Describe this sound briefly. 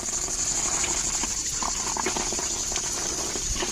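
Water running from a plastic pipe into a container, with a steady high-pitched insect chorus of crickets throughout.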